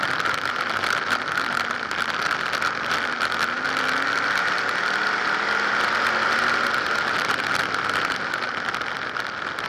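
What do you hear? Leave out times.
A 360 sprint car's V8 engine running at racing speed, heard from an onboard camera on the car.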